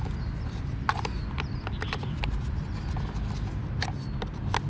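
Screwdriver turning a screw into a plastic toy garbage truck's chassis: irregular sharp clicks and ticks of the metal tip and plastic, the strongest about a second in and near the end, over a steady low rumble.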